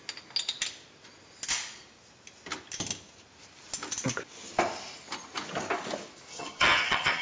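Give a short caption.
Metal tools clinking, knocking and scraping in irregular bursts as a strap-type oil filter wrench, driven by a half-inch socket and ratchet, is fitted around a spin-on oil filter under a car.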